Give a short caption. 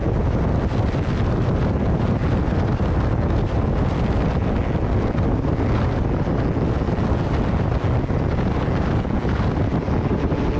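Wind rushing over the microphone of a sport motorcycle riding at highway speed, a loud steady roar.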